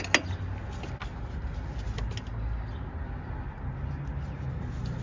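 A few light metallic clicks of a wrench on the power steering pump's pressure line fitting as it is loosened to get at a leaking seal, over a steady low background rumble.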